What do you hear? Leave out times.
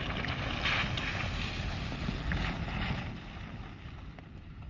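Pickup truck engine running steadily under low-speed load while climbing a rocky dirt trail, a steady low hum heard from a camera mounted on the hood.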